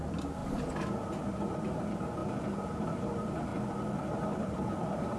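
Moss Caribbean Breeze industrial ceiling fan running steadily on a solid-state speed control, its rough, worn bearings making the main noise with very little motor hum. A couple of faint clicks about half a second in.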